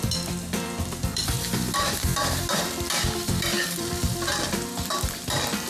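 A metal spatula scraping and clanking against a steel wok in repeated strokes, about two a second, as tofu, shallots and chopped preserved radish sizzle in hot oil.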